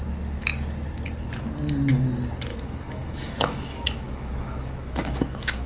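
People chewing and eating biryani, with scattered small clicks and wet smacks, over a low steady hum. A short hummed murmur comes about one and a half seconds in.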